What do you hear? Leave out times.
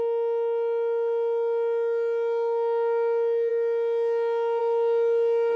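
Whelen Vortex R4 rotating outdoor warning siren sounding its steady alert tone, loud, swelling and fading as the turning horns sweep past.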